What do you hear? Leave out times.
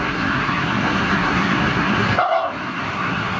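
Diesel engine of a UNAC 300RR² road-rail brush-cutting machine running steadily.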